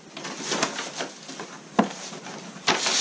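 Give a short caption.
Potatoes being set by hand into a brown paper bag: irregular soft knocks of potatoes landing on the paper and against each other, with the paper bag rustling and crinkling.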